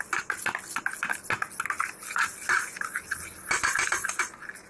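Metal spoon stirring a wet paste in a steel bowl, with quick irregular clinks and scrapes of the spoon against the bowl's side. The stirring stops shortly before the end.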